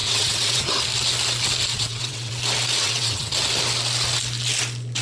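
Rustling and crinkling of plastic packaging as items are picked up and handled, in irregular bursts over a steady low hum.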